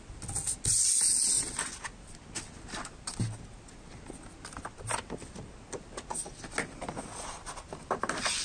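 A CD's paper booklet being picked up and handled: a brief rustle about a second in, then scattered soft clicks. Near the end comes a longer rustle as a large folded paper lyric insert is opened out.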